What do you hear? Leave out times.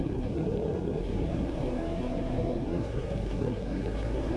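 KTM 390 Adventure's single-cylinder engine running steadily under way on a dirt road, heard from the bike itself.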